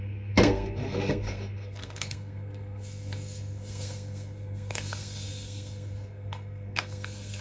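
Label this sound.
coffee pot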